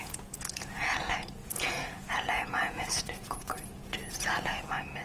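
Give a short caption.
Close-miked ASMR mouth sounds: quick wet clicks, lip smacks and nibbling noises made right at the microphone, mixed with soft whispery breaths.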